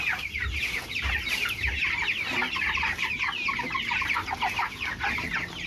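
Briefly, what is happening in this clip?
A flock of young broiler chickens peeping and chirping continuously in a dense, high-pitched chorus.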